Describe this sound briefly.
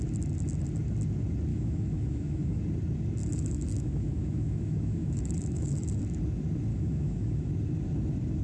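Steady low cabin rumble of a Boeing 777-300ER climbing after takeoff: its GE90 engines and the rushing airflow heard from inside the passenger cabin. Faint, brief crackles come and go over it now and then.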